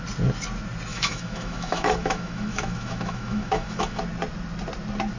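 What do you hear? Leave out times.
Light irregular clicks and taps as a monitor's circuit board is fitted into its sheet-metal bracket frame.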